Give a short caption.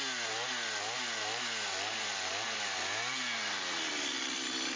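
Chainsaw cutting into wood for a carving.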